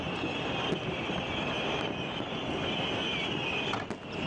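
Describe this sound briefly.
Aerial fireworks shells bursting in a rapid series of bangs over a continuous rumbling din.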